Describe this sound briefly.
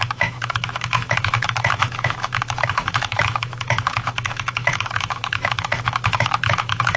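Fast continuous typing on a custom 60% mechanical keyboard with lubed Gateron Milky Brown tactile switches, an aluminium plate, PBT keycaps and a walnut wood case: a dense stream of keystrokes.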